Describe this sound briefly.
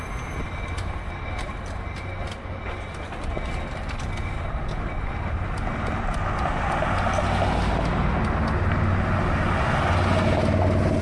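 City road traffic with a steady low rumble.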